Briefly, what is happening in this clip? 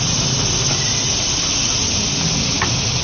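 Steady high-pitched drone of insects.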